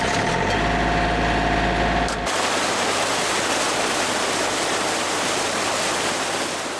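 A trailer-mounted pump unit's engine running steadily. From about two and a half seconds in, muddy water rushes steadily out of a blue layflat discharge hose as the lake is pumped dry, fading out near the end.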